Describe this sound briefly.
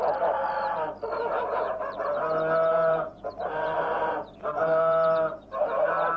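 Two geese honking over and over in a near-continuous string of long calls: territorial alarm at a stranger.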